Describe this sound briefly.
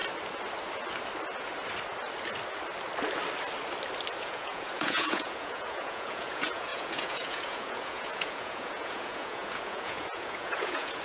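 Steady running of a shallow stream over gravel, with scattered clicks and knocks of a shovel scraping and striking stones in the streambed and water splashing off the blade.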